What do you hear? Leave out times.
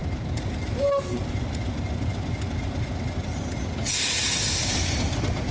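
Two Class 37 diesel locomotives with English Electric V12 engines working under power as they pull away with a snowplough, a steady low engine rumble.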